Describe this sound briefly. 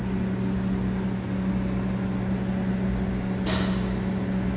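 Airport monorail: a steady low hum.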